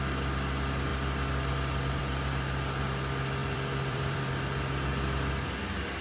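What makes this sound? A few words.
exercise machine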